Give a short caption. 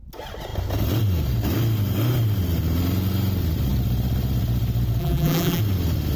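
Honda CB750 Four K2's air-cooled inline-four engine.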